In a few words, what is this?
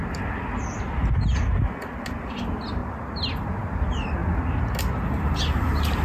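bird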